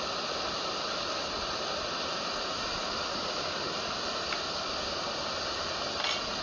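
Gas canister camp stove burner hissing steadily under a pot of water that is nearly at the boil. A faint click comes about four seconds in and a brief clink near the end.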